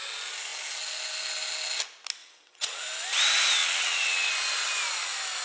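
Ryobi cordless drill driving a right angle drill attachment, run twice: a short run with a steady whine, a couple of clicks in the pause, then a longer run that speeds up to a higher whine and slowly drops in pitch.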